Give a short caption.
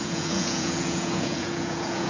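Engine of a Suzuki Samurai off-road 4x4 working under load as it climbs a rough forest trail.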